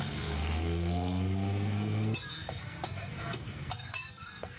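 An engine runs loud and slowly rising in pitch, then cuts off suddenly a little over two seconds in. After it, a cleaver chops on a wooden chopping block in a run of sharp knocks, about two or three a second.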